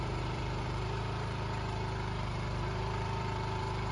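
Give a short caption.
Small petrol engine of a hydraulic log splitter running steadily while the wedge splits a western hemlock round.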